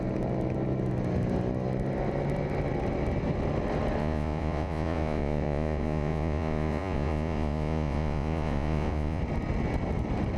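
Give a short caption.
Suzuki SV650 V-twin race motorcycle engine heard from on board, revving up on acceleration and dropping in pitch on braking into corners, several times over, with steady wind noise on the microphone.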